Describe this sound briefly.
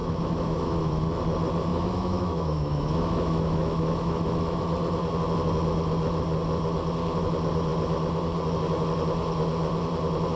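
Blade 350 QX quadcopter's electric motors and propellers droning steadily, heard through its onboard camera.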